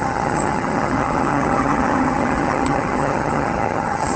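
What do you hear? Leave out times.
Road traffic noise, with a motor vehicle's engine running steadily under it.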